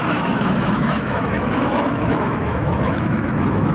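Loud, steady jet noise from an F-16 fighter flying overhead.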